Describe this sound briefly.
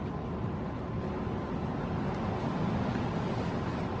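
Steady low rumble of wind buffeting the microphone, with a faint steady hum.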